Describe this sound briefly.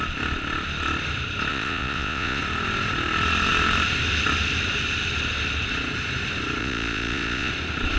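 Honda XR enduro motorcycle's four-stroke single-cylinder engine running steadily while riding along a gravel track, heard from a camera mounted on the bike, with wind noise and small swells in level.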